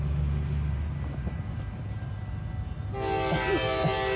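Air horn of an approaching diesel passenger locomotive, taken for an EMD F40, sounding a held chord from about three seconds in. Two short falling tones cross it. Before the horn there is a low rumble of the distant train.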